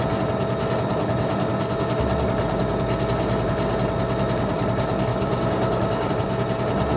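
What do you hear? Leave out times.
Singer Confidence 7640 sewing machine sewing a decorative stitch at a steady speed: an even motor whine over fast, regular needle clatter.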